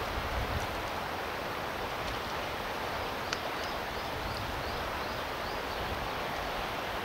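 Steady wind noise with some low rumble, and a small bird calling a quick run of about seven short, high, repeated notes near the middle.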